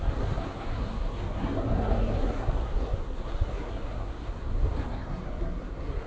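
Wind buffeting the microphone over the steady wash of the sea against the pier below.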